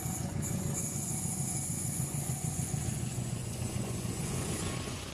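Diesel locomotive engine running under power as it draws near and passes close by, hauling a passenger train: a loud, low, pulsing engine note with a hiss above it, dipping slightly near the end.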